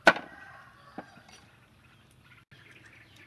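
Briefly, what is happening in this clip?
Cleaver chopping a roasted chicken on a wooden chopping board.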